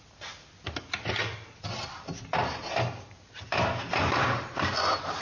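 A Bora circular-saw plate being handled and slid across a plywood bench and onto its aluminium guide track, with irregular knocks and scrapes that start about half a second in and grow busier toward the end.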